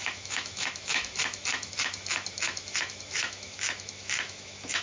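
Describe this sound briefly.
Knife chopping garlic on a plastic cutting board, in quick runs of sharp strikes with short pauses.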